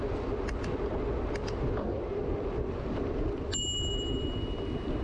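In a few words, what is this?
bell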